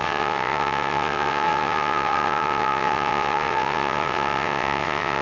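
Granite CNC spindle spinning a diamond tool while an abrasive dressing stick is swept lightly across it: a steady grinding hiss with a faint whine that wavers slightly in pitch. This is the tool being dressed to take the lines out of its diamond face.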